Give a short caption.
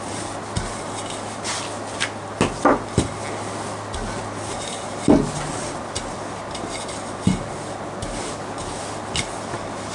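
A kitchen utensil knocking on a cutting board during food preparation.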